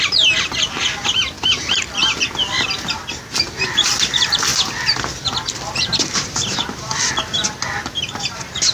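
Aseel chicks peeping rapidly and continuously in short high chirps while feeding beside their mother hen.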